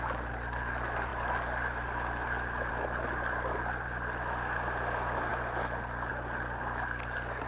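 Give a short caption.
A spinning reel is wound in against a hooked fish, over wind and sea noise.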